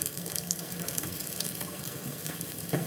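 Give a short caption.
Egg-coated tofu-and-Spam sandwiches sizzling steadily as they fry in olive oil in a frying pan.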